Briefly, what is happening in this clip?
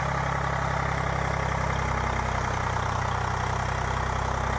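Eicher three-cylinder diesel engine running steadily while driving a 30 kVA three-phase generator under a water-bath load test.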